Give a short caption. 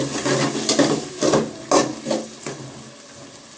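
A little water hits hot fried tomatoes and onions in an aluminium pot and sizzles loudly, added so the tomatoes don't burn.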